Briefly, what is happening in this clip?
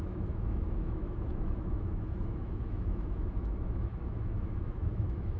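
Steady rumble of a car cruising at highway speed, tyre and engine noise heard from inside the car, unchanging throughout.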